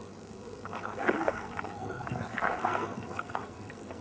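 Rowboat under oars: water splashing and lapping around the wooden oars and hull in irregular bursts.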